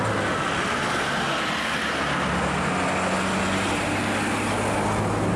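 Isuzu midibus engine idling with a steady low hum that strengthens about two seconds in, over road traffic.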